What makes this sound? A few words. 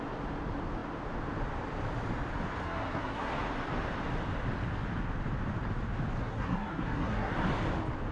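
car traffic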